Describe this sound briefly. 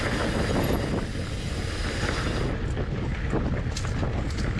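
Wind buffeting the microphone of a camera riding along on a mountain bike, over a continuous rumble with many short knocks and rattles from the bike running over rough singletrack.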